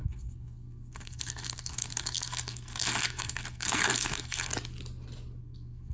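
Foil wrapper of a 2021-22 Upper Deck Series 2 hockey card pack being torn open and crinkled in the hands. The crackling rustle starts about one and a half seconds in and stops about five seconds in.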